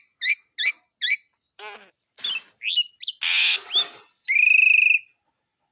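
Common myna calling: four quick rising chirps, then a run of varied whistles and a harsh rasping call, ending in a long held note that stops a little past four and a half seconds in.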